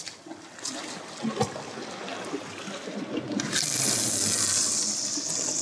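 Sea water washing against shore rocks: scattered small laps and splashes, then a louder hiss of water about two thirds of the way in that slowly fades.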